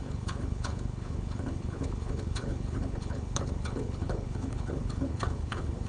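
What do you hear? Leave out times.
Small, irregular clicks and ticks from a hand working inside an opened Sanyo VHR 2250 VCR's tape mechanism, over a steady low hum.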